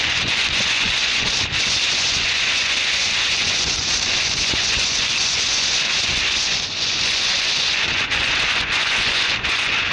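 Loud, steady wind rush on the microphone of a motorcycle-mounted camera at road speed, a hard hiss that covers any engine sound.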